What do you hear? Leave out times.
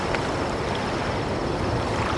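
Steady night ambience: an even wash of water-like noise, with a thin continuous high tone over it and a few faint ticks.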